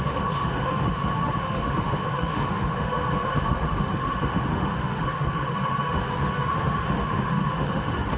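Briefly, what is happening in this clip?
Electric centrifugal oil spinner running steadily with its basket spinning, throwing the oil out of freshly vacuum-fried jackfruit chips.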